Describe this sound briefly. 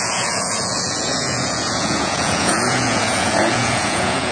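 Turbocharged diesel engines of two Thai long-tail racing boats running flat out as they race past, a loud, dense roar mixed with the rush of spray.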